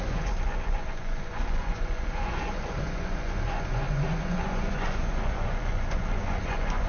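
Bus engine running with a steady low rumble of the ride over a rough dirt road, heard from inside the cabin. About three and a half seconds in, a tone rises briefly as the engine picks up.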